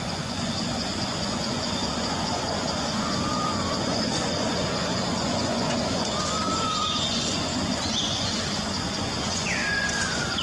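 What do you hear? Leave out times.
Steady outdoor background noise with a low hum and a high, even drone.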